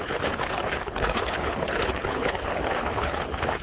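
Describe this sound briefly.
Steady rush of wind buffeting a microphone that is moving along the road, mixed with road noise; no distinct engine or voice stands out.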